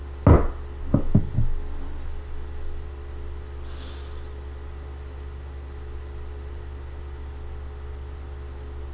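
A single sharp knock, followed about a second later by three lighter clicks, over a faint steady hum.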